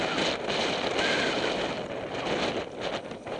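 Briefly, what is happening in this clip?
Steady rushing of wind buffeting an action camera's microphone, mixed with mountain-bike tyres rolling over loose gravel as the bike moves along a stony track.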